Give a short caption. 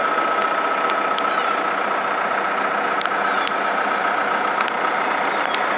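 Schmidt Swingo 200 compact road sweeper's engine running steadily with a high whine while its tipped hopper empties.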